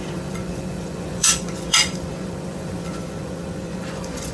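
Two light clinks of a serving utensil against dishware, about half a second apart, as roasted asparagus is set on a plate, over a faint steady hum.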